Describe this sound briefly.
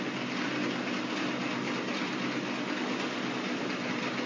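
Metal lathe running steadily under power feed while the turning tool cuts the outside of a metal shaft: an even, unbroken mechanical running noise from the machine and the cut.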